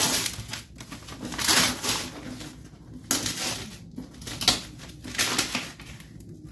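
Brown kraft parcel paper being torn and crumpled off a cardboard shipping box in a series of short rips.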